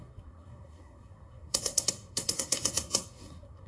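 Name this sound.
dent puller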